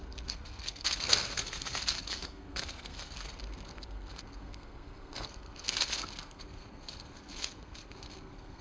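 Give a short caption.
Dry leaf litter rustling and crackling as a small rodent scurries and forages through it. There are two bouts of quick crackles.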